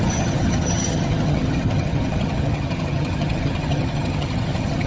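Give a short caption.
Class 31 diesel-electric locomotive 31430 Sister Dora, its English Electric V12 engine running, passing at close range with its coaches.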